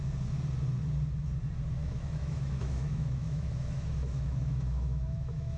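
Sport-fishing boat's engines running steadily while trolling, a loud low rumble with a hiss of wind and churning wake over it. A faint thin whine joins about five seconds in.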